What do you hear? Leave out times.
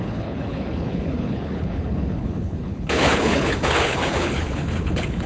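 Aircraft piston engine noise, a steady rumble.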